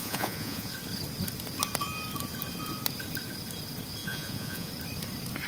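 Small open wood fire crackling faintly, with scattered small snaps. Faint high chirps come and go about two seconds in.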